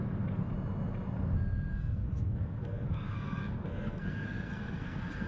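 Steady low rumble of traffic crossing the highway bridge overhead. A faint, wavering high tone comes in about halfway through.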